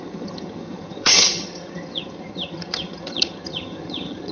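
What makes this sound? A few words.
air rifle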